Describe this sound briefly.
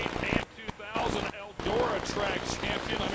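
Dirt late model race cars' V8 engines running at racing speed on the track. The sound cuts out briefly about a dozen times.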